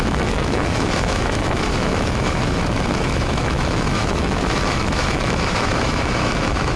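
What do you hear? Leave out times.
Steady, loud rumble of the motor vehicle carrying the camera, mixed with wind buffeting the microphone as it follows the racing sulkies at speed.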